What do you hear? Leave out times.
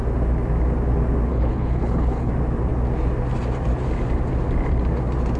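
A car's engine and tyre noise, heard from inside the car as it drives along a city street: a steady low rumble.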